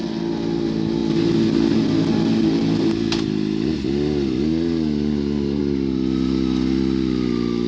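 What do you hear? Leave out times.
Sport motorcycle engine running steadily.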